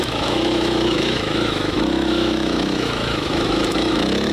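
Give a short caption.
KTM 350 EXC-F single-cylinder four-stroke dirt bike engine running under way, its pitch rising and falling with the throttle.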